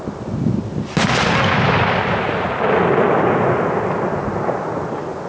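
A loud firework bang about a second in, followed by a long rolling echo that slowly fades, with a second, duller boom about three seconds in.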